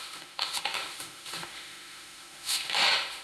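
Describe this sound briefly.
A hand kneading and pressing a soft dough of breadcrumbs, rice flour and curd in a plastic bowl.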